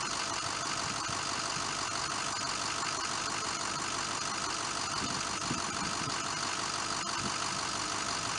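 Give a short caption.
An engine or motor running steadily at an even idle, with no change in speed.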